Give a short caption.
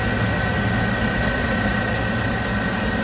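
Jet engines of an Airbus A330 freighter running at taxi power: a steady rush with a thin high whine over it.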